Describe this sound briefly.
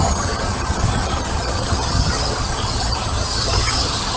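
Insects droning steadily, with wind gusting and rumbling on the microphone of a moving bicycle.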